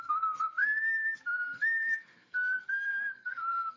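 A person whistling a tune: clear held notes stepping up and down between a few pitches, in short phrases with brief breaks between them.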